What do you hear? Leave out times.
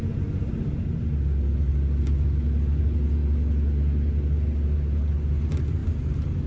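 Scania Irizar Intercentury 12.32 coach's diesel engine and running gear heard from inside the passenger cabin while driving, a steady low drone.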